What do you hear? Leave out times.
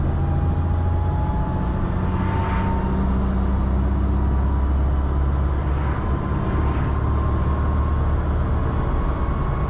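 1952 Willys Wagon under way, its engine running with a whine that climbs in pitch as it picks up speed.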